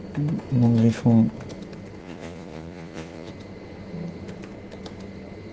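Typing on a keyboard: faint, irregular keystroke clicks, a few at a time, as a comment is typed out. A man murmurs a few words about half a second in.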